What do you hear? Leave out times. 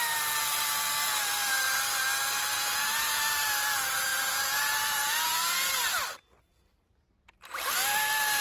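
Makita DUC405Z 36 V cordless chainsaw running and cutting into a tree stump, its chain cutting easily through the wood. It runs in three goes.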